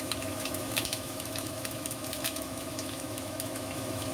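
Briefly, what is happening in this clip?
Chicken wings and ginger sizzling in a little oil in a nonstick wok: a steady dense crackle of tiny spatters. A steady hum runs underneath.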